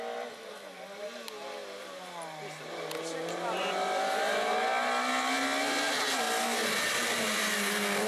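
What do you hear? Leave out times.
Slalom race car, a small hatchback, with its engine revving hard as it threads the cones: the pitch climbs and drops again and again as the driver lifts off and changes gear.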